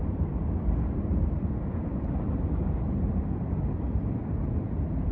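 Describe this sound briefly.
Freight train rolling past: a steady low rumble from the manifest's cars on the rails.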